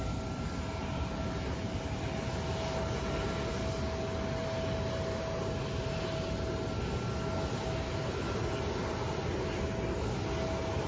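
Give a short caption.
Jet aircraft running steadily: a constant rushing noise with a steady high whine.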